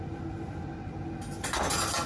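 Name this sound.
saucepan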